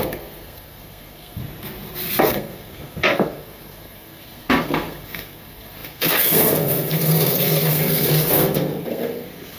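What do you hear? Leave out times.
Kitchen knife chopping through a sweet potato onto a wooden cutting board.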